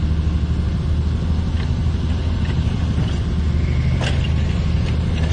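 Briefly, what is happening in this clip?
Long-reach excavator's diesel engine running steadily as it works, with a few sharp clanks now and then.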